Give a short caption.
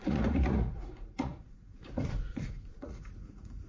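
Scattered knocks and clicks of hard plastic mounting parts being handled and fitted on a boat's metal side rail.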